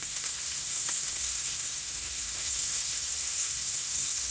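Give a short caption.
Frozen pork belly slices sizzling in a skillet on a portable butane gas stove.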